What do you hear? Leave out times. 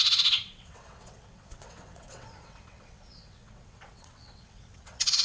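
Male common iora giving four harsh, rapid rattling calls.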